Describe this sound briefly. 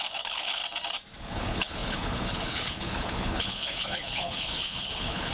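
Tour boat under way, its motor and water noise under a steady hiss.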